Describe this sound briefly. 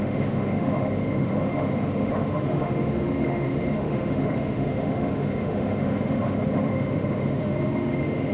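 Aquarium water circulation: a steady wash of moving water from the tank's pump, with a constant hum.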